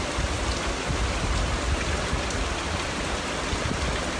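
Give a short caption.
Steady heavy rain falling on pavement and ground, an even hiss.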